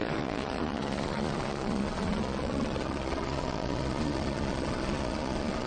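A helicopter running steadily: a constant engine and rotor drone with a steady low hum.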